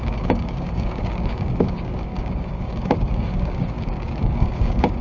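Car driving on a wet road in rain, heard from inside the cabin: a steady low rumble of road and engine noise under the hiss of rain, with a short knock every second or two, four in all.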